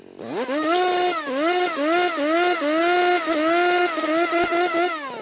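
Motorcycle engine revving hard as the bike pulls away: the pitch climbs sharply about half a second in, then rises and dips several times before holding high, and falls away near the end.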